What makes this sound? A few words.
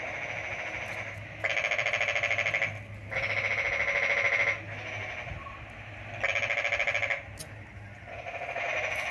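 electric arc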